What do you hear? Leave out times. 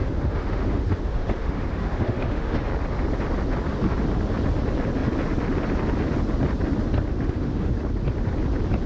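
Wind buffeting the microphone at a ship's bow, a steady low rumble, over the wash of sea water along the moving hull.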